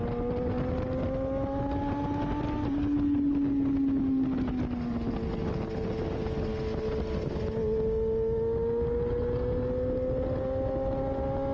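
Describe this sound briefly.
Racing motorcycle engine pulling hard at high revs.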